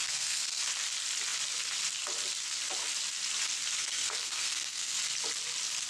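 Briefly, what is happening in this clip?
Sliced onions sizzling in hot oil in a non-stick pan, stirred with a wooden spatula that scrapes and clicks against the pan now and then.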